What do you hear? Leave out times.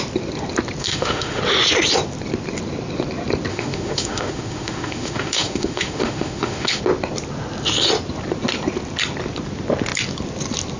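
A man biting and chewing roast chicken.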